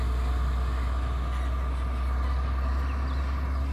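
Heavy tractor-trailer truck hauling a very heavy oversized load along the road, its diesel engine giving a steady low rumble.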